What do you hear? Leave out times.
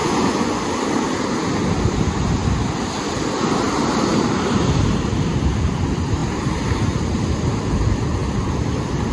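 Ocean surf.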